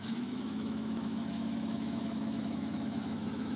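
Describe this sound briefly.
1978 Plymouth Road Runner's 340 V8 running.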